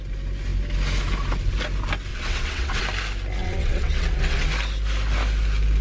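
Plastic bag rustling and crinkling as it is handled and shaken open, over a steady low hum.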